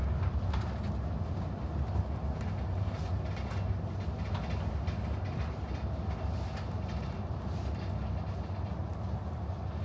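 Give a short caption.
Inside a city bus under way: a steady low engine and road rumble, with frequent small rattles and knocks from the bus body and fittings.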